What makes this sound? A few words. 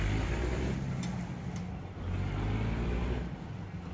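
engine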